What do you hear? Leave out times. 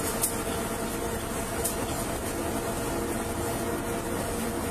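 Steady vehicle rumble with a constant hum, heard from inside an ambulance's patient compartment.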